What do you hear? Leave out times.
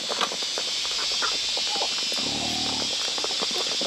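Farmyard sounds: scattered small clicks and taps over a steady high drone.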